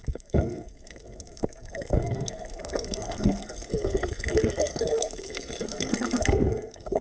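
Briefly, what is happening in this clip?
Water sloshing and gurgling without a break, with scattered sharp knocks.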